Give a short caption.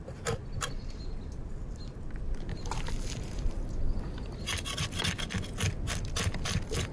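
A knife scraping the scales off a whole carp on a wooden cutting board.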